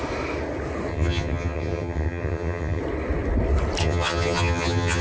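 Water sloshing and dripping around a largemouth bass held by the lip in shallow water as it is released, with a few small splashes about four seconds in and near the end.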